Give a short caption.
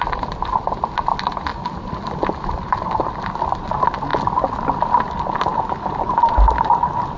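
Muffled underwater sound through a GoPro's waterproof housing while freediving over a coral reef: a steady hiss scattered with many sharp clicks.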